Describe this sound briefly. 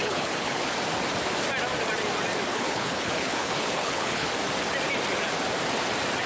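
River rapids: white water rushing steadily over rocks in a loud, even noise.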